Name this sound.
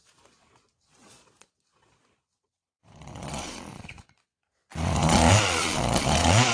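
chainsaw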